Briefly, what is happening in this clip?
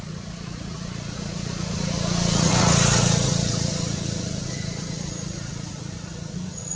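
A road vehicle passing by.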